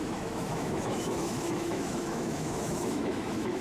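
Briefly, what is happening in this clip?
Kintetsu electric train moving along the platform, with wheels clacking over the rail joints and some wheel squeal.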